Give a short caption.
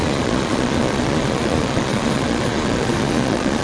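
Muddy floodwater rushing down a concrete street channel, a steady, unbroken roar of fast-moving water with water spilling over the channel walls.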